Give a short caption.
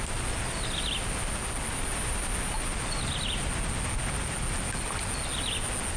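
Outdoor wildlife ambience.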